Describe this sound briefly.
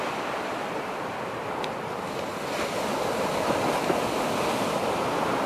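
Sea surf breaking and washing up a sandy beach.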